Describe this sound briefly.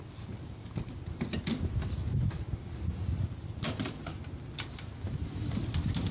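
Scattered light clicks, knocks and rattles with a low rumble: a bicycle towing a wheelchair-carrying trailer being set moving, its metal frame and wheels rattling over asphalt.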